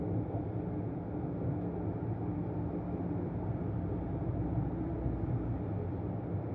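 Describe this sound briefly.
Tram running along its track, heard from inside the car: a steady rumble of wheels on rails with a low motor hum.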